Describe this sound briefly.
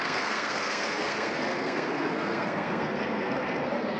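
A formation of Red Arrows BAE Hawk T1 jets passing overhead, the single Adour turbofan engines of the nine aircraft making a loud, steady rushing jet roar.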